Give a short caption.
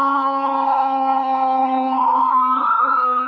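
Fire truck siren wailing: its pitch falls slowly.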